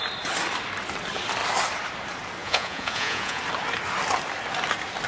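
Hockey skates scraping and carving across the ice with sticks and a puck clacking, in an echoing arena. There is a short high squeal just after the start and a sharp crack about two seconds in.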